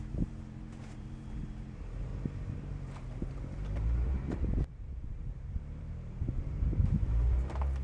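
Honda Fit's four-cylinder engine idling with a steady low hum while a snow brush scrapes across the snow-covered car in a few short strokes near the start. The low rumble grows heavier in the second half.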